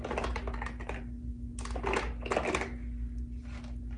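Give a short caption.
Irregular clicks, taps and rustles of small plastic makeup containers being handled and set down.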